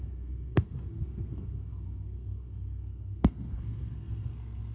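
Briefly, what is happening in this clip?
Aerial fireworks shells bursting overhead.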